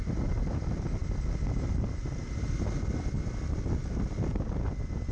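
Royal Enfield Interceptor 650's parallel-twin engine running as the motorcycle cruises along, largely buried under heavy, gusting wind buffeting on the microphone.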